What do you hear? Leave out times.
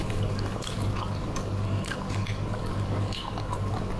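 Close-up wet chewing, smacking and biting of stewed snails eaten by hand, with many short sharp mouth clicks. A steady low hum runs underneath.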